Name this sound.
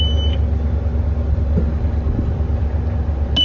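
alarm buzzer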